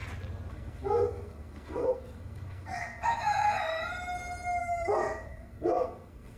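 A rooster crows once, a long call of about two seconds that drops in pitch at the end, with shorter calls about half a second in, one and a half seconds in and near the end, over a steady low rumble.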